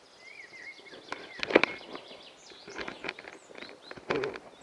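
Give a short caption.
Songbirds singing, with short chirps and fast trills throughout.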